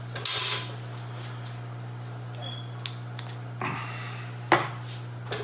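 Metal parts of a large-scale RC truck's aluminium rear shock and coil spring clinking as they are handled: one loud, ringing clink about half a second in, then a few lighter clicks and taps.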